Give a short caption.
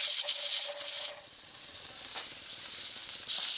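Steam hissing hard out of a stovetop pressure cooker's valve.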